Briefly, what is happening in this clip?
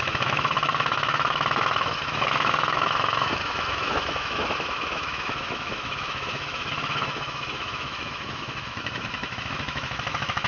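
Royal Enfield single-cylinder motorcycle engine running as the bike is ridden downhill on a rough mountain road, heard from on the bike; the sound swells louder and eases off several times.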